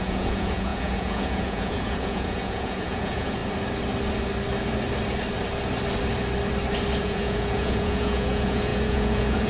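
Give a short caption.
Kanto Railway KiHa 005 diesel railcar running, its DMH17C straight-eight diesel engine droning under power with the note slowly rising and growing louder.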